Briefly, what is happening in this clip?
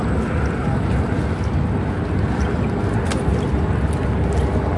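Steady low outdoor rumble, with a few faint footstep clicks on the paved path.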